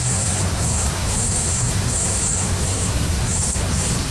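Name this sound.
insect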